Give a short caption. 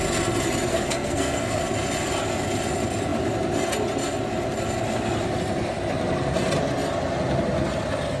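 Hitachi CB22FA2 metal-cutting band saw starting up when its run button is pressed, running steadily with a held hum and some rattle.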